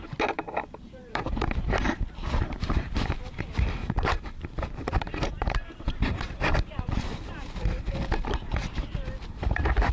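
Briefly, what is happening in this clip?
Handling noise on a camcorder's built-in microphone: dense, irregular knocks and rumbles as the camera is touched and moved.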